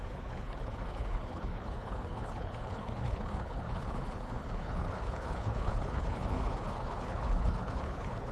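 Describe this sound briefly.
Steady road noise from inside a moving road vehicle: a deep tyre-and-engine rumble under a broad hiss.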